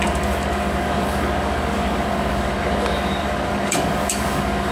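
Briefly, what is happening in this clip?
Steady machine hum.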